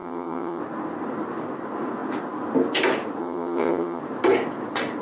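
A mosquito screen's frame knocking and scraping against the window frame and its holders as it is worked into place: a few sharp clacks in the second half, the loudest about four and a half seconds in, over a steady background noise.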